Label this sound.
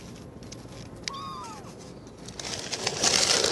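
kitten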